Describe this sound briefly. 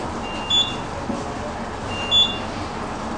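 Fujitec traction elevator car descending with a steady running hum.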